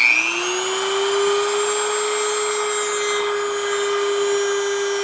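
Dremel rotary tool fitted with a sanding point switched on, spinning up to speed in about half a second and then running at a steady high whine.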